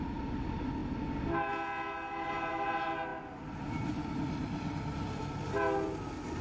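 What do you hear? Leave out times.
Approaching freight train led by a Union Pacific GE AC44CWCTE diesel locomotive: the low rumble of the locomotives grows steadily louder.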